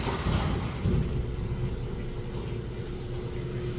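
A steady low rumble with a constant hum, as from an engine or motor running, with a brief rush of noise right at the start.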